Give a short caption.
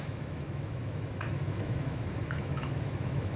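Flower stems being handled and gathered into a bouquet by hand: scattered light clicks and rustles, about seven in all, over a steady low hum.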